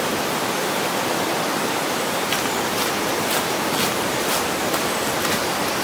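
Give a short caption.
Grey Mare's Tail waterfall, about 60 m tall, plunging: a steady, even rush of falling water.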